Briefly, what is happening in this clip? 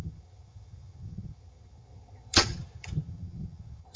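Compound bow shots.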